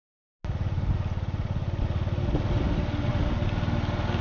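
Small motorcycle engine running steadily while being ridden, a rapid pulsing putter. It cuts in abruptly about half a second in after silence.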